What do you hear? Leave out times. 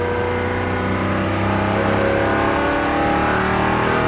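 Ford GT GT1 race car's Roush Yates 5.3-litre V8, heard from inside the cockpit, accelerating hard with its pitch climbing and breaking at each gear change.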